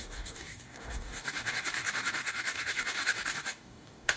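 Toothbrush bristles scrubbing a wet diecast car base in degreaser, in fast back-and-forth strokes, to work off flaking chrome; the scrubbing stops suddenly near the end and is followed by a single sharp click.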